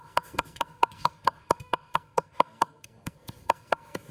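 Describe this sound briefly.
Cleaver chopping softened red chilies on a wooden cutting board.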